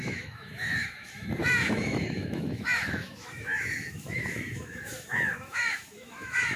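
A large flock of crows cawing, many harsh calls overlapping several times a second, over a steady low rumble.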